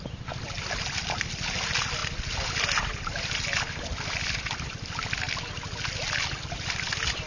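Shallow water splashing and trickling as a man wades and sweeps water with his hand, an irregular run of small splashes with a steady low rumble underneath.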